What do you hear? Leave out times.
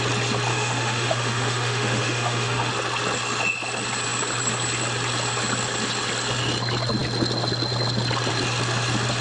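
Metal lathe boring out the centre bore of a round adapter plate: the motor runs with a steady low hum under the even hiss of the cutting tool taking a continuous cut, with a few brief dips in level.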